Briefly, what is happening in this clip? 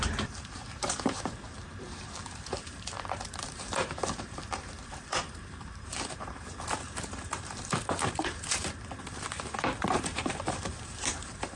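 Plastic cling film crinkling and tearing as it is peeled off a tray of fish, in many small crackles.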